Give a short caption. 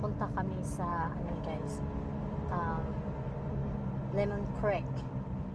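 A woman talking over the steady low rumble of a car driving, heard from inside the cabin.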